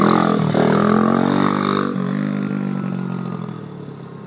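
Small pit bike's single-cylinder engine revving as it passes close, its pitch swinging up and down, then running steadier and fading as the bike rides away.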